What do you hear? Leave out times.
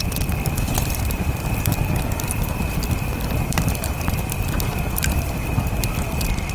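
Wood campfire burning in a metal fire ring, crackling with scattered sharp pops.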